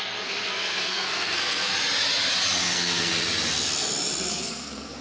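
Bombardier 415 water bomber's twin turboprop engines, loud as it passes low overhead. The sound builds to a peak and then fades away near the end.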